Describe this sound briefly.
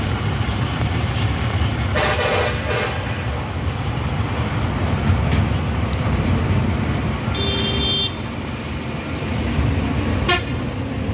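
Steady low rumble of a diesel-hauled passenger train running away down the track.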